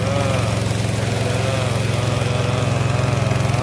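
Small motorboat engine running steadily as the wooden boat moves along, with a fainter rising-and-falling tone above it.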